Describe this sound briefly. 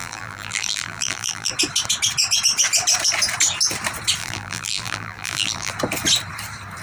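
Stiff cardboard being handled and folded into a box: scattered clicks, taps and rustles as the panels are bent along their creases and pressed together.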